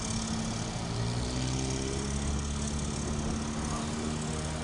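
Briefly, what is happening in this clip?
Road traffic and idling vehicle engines.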